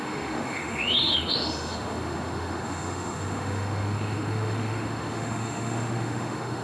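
Rufous hummingbird chirping: a quick run of squeaky up-and-down chirps about half a second in, then fainter ones. A low buzz, likely its wings, swells through the middle.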